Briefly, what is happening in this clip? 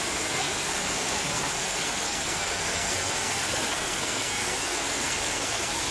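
Shallow river water rushing over rocks, a steady flowing noise.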